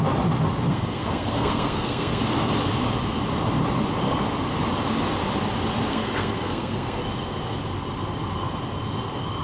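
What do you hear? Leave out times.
Electric commuter train running on the rails.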